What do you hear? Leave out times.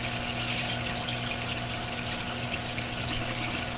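Aquarium filter pump running with a steady hum and water trickling.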